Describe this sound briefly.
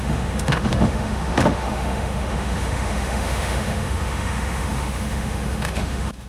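Steady low rumble of a vehicle's running engine, heard from inside the cab.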